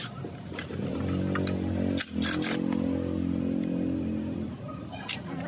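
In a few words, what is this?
cordless drill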